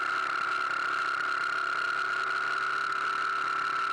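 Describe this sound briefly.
BMW R1200GS Adventure's boxer-twin engine running steadily at cruising speed.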